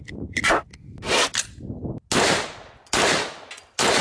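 Cartridges click sharply as they are pressed into an AR rifle magazine. From about two seconds in, an AR-style semi-automatic rifle fires three shots, a little under a second apart, each report ringing out briefly.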